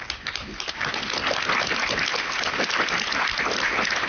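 Audience applauding, many hands clapping together, swelling about a second in and holding steady.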